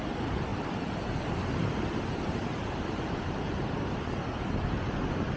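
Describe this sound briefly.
Wind buffeting the microphone outdoors.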